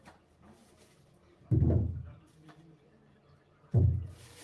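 Two dull thumps about two seconds apart, each dying away quickly: tomatoes set down in a stainless steel kitchen sink.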